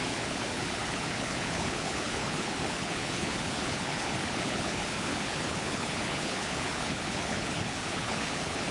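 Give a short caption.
Chagrin Falls waterfall in heavy, muddy flow, pouring over the rock ledge into a churning pool: a steady, unbroken rush of water.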